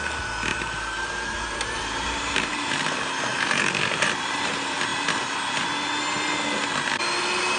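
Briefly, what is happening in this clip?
Electric hand mixer running, its beaters working flour into cake batter in a bowl.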